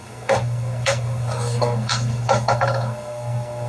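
Apache AL13 laminator running with a steady low hum as a foil-and-parchment sheet feeds through its heated rollers, with several sharp clicks, the loudest about half a second in.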